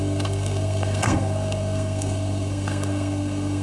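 A motorhome's exterior storage-compartment door shutting with one sharp bang a little over a second in, over a steady low hum.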